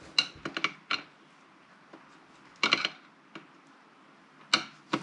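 Sharp metallic clicks and taps of a long screwdriver working a screw into the power supply's board mount inside its metal case, in three short clusters.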